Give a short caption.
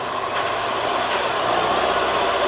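Heavy diesel engine idling steadily.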